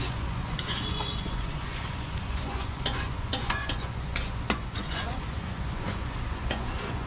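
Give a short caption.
Dosa batter and paneer filling sizzling on a flat iron griddle, with scattered sharp clicks and scrapes of a metal spatula working the filling across it. Road traffic rumbles steadily underneath.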